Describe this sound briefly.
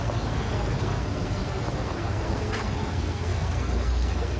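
Tiered garden wall fountain trickling and splashing steadily, over a low rumble.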